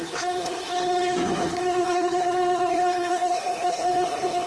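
Hydraulic pump of a CNC press brake running with a steady whine. About one and a half seconds in there is a knock as the bend cycle starts, and the whine grows a little louder afterwards.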